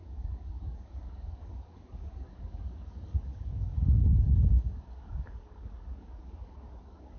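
Wind buffeting a phone's microphone: a fluctuating low rumble with a stronger gust about halfway through.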